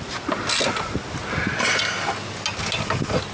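Socket ratchet clicking in short runs while tightening brake caliper bracket bolts, with a quick run of clicks near the end.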